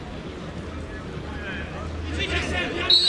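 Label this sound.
whistle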